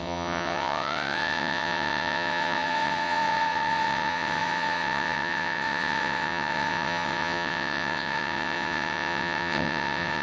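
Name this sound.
CNC lathe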